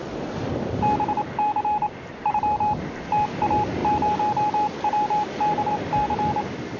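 A single steady beep switched on and off in short and long pulses, like Morse code, starting about half a second in. Beneath it a rushing wash like sea or wind swells up at the start.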